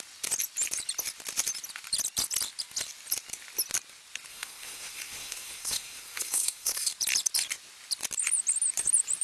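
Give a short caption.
Felt-tip markers scribbling quickly on paper: a dense run of short, scratchy strokes.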